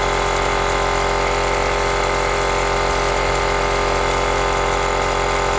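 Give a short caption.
Small airbrush compressor running with a steady hum that feeds the airbrush.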